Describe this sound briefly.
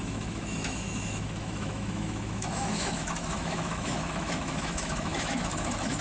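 Diesel engines running: a Swaraj 744 FE tractor's three-cylinder diesel together with a backhoe loader's engine.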